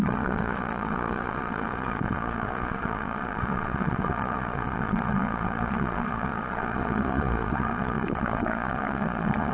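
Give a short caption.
Muffled underwater noise from a submerged camera: a steady rumbling hiss.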